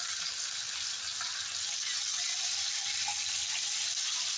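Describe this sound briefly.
Cauliflower curry sizzling in a frying pan.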